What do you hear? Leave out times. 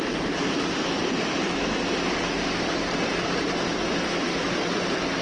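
Steady rush of fast-flowing tributary water below the dam.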